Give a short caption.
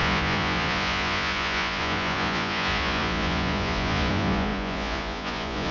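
Steady hiss of rain falling on wet paving.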